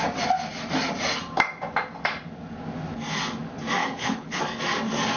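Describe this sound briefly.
Hand saw cutting through a hardwood chopping board, with steady back-and-forth strokes.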